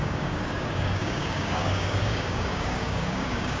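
Steady low room hum with a faint even background noise, unchanging throughout.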